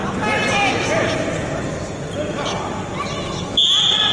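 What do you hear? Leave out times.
Three short, shrill referee's whistle blasts over the murmur of voices in an indoor wrestling arena.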